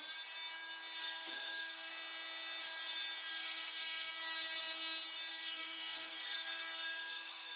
Sound effects > Objects / House appliances
TOOLPowr-Samsung Galaxy Smartphone, CU Saw, Paddle, Start, Cut Wall, Buzz, Turn Off Nicholas Judy TDC
A paddle saw starting, cutting wall and turning off.